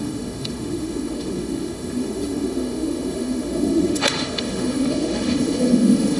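A golf club striking the ball: a single sharp click nearly four and a half seconds in, over a steady low rumble of wind on the microphone.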